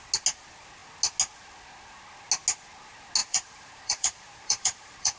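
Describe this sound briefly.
Computer mouse button clicked repeatedly, each click a faint press-and-release pair.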